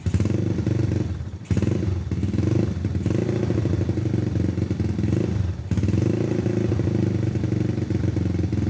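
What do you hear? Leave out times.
Yamaha Vega motorcycle's four-stroke single-cylinder engine, just started, running loudly through an aftermarket exhaust on a mix of RON 98 Pertamax Turbo and RON 90 Pertalite petrol. It idles steadily.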